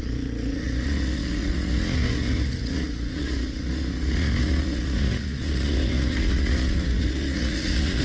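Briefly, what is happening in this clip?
Dirt bike engine running hard over a rough trail.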